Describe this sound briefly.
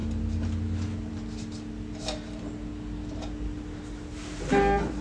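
Electric guitar chord left ringing and slowly fading.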